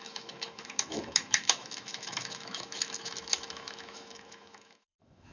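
A 7/16 wrench clicking rapidly as a bracket bolt is loosened. The quick, fairly even clicks come several a second, thin out and stop about three and a half seconds in.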